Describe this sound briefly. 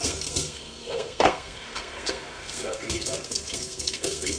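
Kitchen tap running into a stainless steel sink, the stream splashing on the basin.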